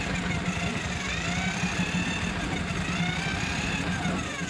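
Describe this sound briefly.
Electric drum drain auger running, its spinning cable working through a grease-plugged kitchen sink drain line.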